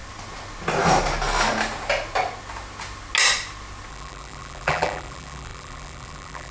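Wooden shogi piece set down on a wooden shogi board with one sharp click, after a stretch of rustling and a couple of small clicks as the player's hand moves. Two lighter clicks follow about a second and a half later.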